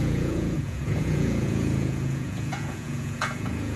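A motor engine running with a low hum whose pitch rises and falls, and one sharp click about three and a half seconds in.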